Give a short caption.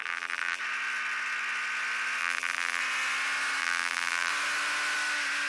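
Ducati Streetfighter's V-twin engine pulling hard in gear, heard onboard over heavy wind rush.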